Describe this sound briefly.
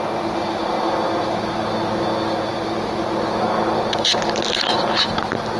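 Radio-controlled Carbon-Z aerobatic plane's electric motor and propeller whining steadily in flight, the pitch rising and falling slowly with throttle.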